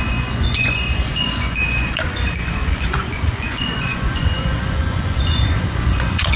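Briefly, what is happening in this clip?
Wind chimes tinkling irregularly, many short high ringing notes overlapping, with a few louder strikes, over a low steady rumble.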